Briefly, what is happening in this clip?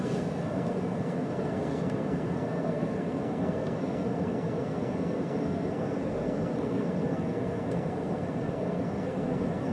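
Steady low rumble of a car's engine and road noise heard inside the closed cabin.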